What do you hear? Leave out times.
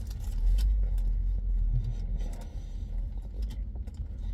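A man chewing a burger, with its paper wrapper crinkling and rustling in irregular small clicks and scrapes. Bouts of low rumble come and go.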